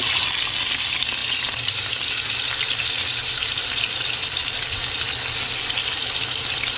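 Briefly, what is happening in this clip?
A large sea bream frying in very hot oil.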